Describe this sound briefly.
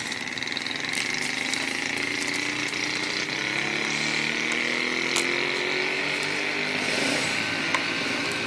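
A motor vehicle's engine running as it drives slowly along, its pitch rising and falling gently with changes in speed.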